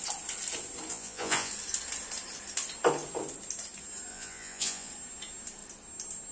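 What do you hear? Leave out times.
Pabda fish frying in hot oil in a pan: a steady sizzle broken by scattered clicks and taps of the spatula and lid against the pan.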